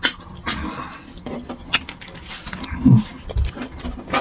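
Wet eating sounds of fufu and soup eaten by hand: scattered lip smacks and finger licks, with a brief low vocal sound about three seconds in.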